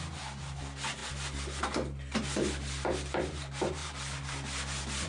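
Hand sanding with a non-directional drywall sanding screen on a handheld sander, rubbing back and forth over cured epoxy primer on a countertop to knock the gloss off it so the next coat bites. A few sharper strokes come about two to four seconds in.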